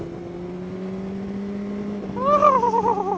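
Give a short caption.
Honda CBR600RR inline-four engine running under way, its steady note rising slightly as it pulls.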